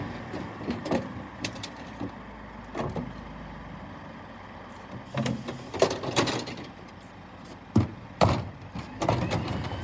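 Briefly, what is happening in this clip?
Rear-loader bin lorry (a Scania P410 twin-pack) at work: the diesel engine running steadily under a hydraulic whine from the bin lifts and compactor.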